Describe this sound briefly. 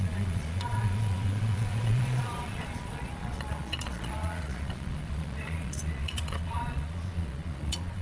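Knife and fork clinking and scraping against a ceramic plate as grilled vegetables are cut.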